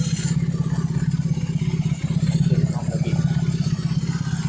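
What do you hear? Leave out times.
BMW R18 First Edition's 1800 cc boxer twin idling steadily through handmade custom slip-on mufflers.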